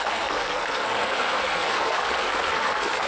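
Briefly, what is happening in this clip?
Steady rushing of running water.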